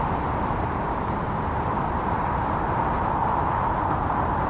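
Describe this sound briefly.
Wind blowing steadily: a constant loud rush with a whistling tone that slowly swells and eases in strength.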